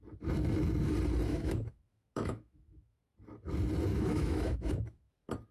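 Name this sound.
chainsaw file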